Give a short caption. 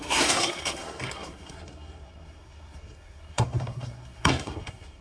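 Small Ford split-body recycling truck idling steadily while recyclables are emptied by hand into its side hopper.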